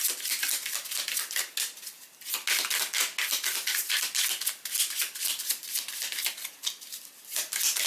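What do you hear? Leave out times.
A deck of oracle cards being shuffled by hand.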